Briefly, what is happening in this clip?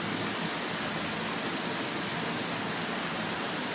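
Steady, even hiss of background noise, with no distinct strokes or knocks standing out.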